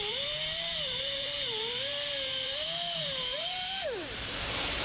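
Pneumatic cutoff wheel ("muffler cutter") slicing through the sheet-metal seam of a car's rear quarter panel: a high whine that dips and recovers as the wheel bites into the metal. About four seconds in the whine falls away and a loud rush of hissing air takes over.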